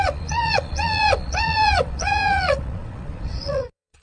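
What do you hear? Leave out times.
A puppy whining: seven high, piercing whimpers in quick succession.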